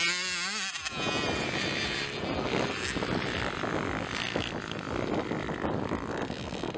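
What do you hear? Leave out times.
Two-stroke mini motocross bikes' engines revving on the track, their pitch rising and falling repeatedly as the riders work the throttle, with abrupt changes where one bike's sound gives way to another's.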